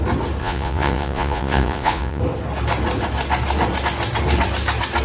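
Flour being sifted through a sieve: rhythmic shaking and tapping, uneven at first and settling into a fast, even patter about halfway through.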